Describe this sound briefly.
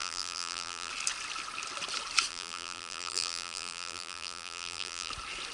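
River current running and trickling around a drifting inflatable boat, with scattered sharp clicks and taps.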